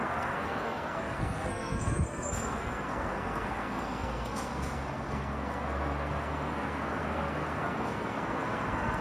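Steady street traffic noise of passing cars, with a brief low thump about two seconds in and a low engine hum from about halfway that fades out near the end.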